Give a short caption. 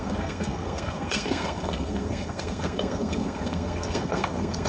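A pot of thick stew simmering and bubbling while a metal ladle stirs it, clinking and scraping against the stainless steel pot.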